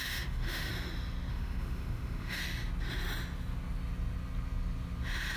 Sound effects > Human sounds and actions
Hush Rachel Orgasm
At first, it’s just my breath — shallow, uneven, slipping out in quiet gasps. My body responds faster than I expect. A shiver runs through me, and I feel my nipples tighten, hard and aching, brushed by the air and hyperaware of everything. The vibrator hums steadily between my legs, subtle but relentless. My thighs twitch. My hips tilt without thinking. A soft moan escapes — low at first, then rising as sensation builds. I can hear myself, the sound sharp and breathy, spilling out without control. The pressure grows, and so do the sounds — moans that stretch longer, broken by short, high cries as my body begins to pulse and tighten. My breathing is ragged now, chest heaving, nipples stiff and sensitive, every inch of me on edge. And then I’m gone. My back arches, the orgasm tearing through me, and the sound that comes out is raw — one long, unfiltered moan that trembles at the edges.